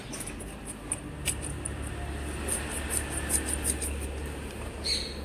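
Light metallic clicks and a brief ring as the pistons and retainer plate of a hydraulic piston pump are handled and pressed together, over a steady low hum.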